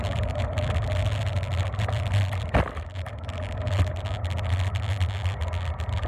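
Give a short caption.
Wind buffeting the microphone of a camera on a moving bicycle, over a steady rumble of tyres on the road surface, with the odd short knock or rattle as the bike goes over bumps.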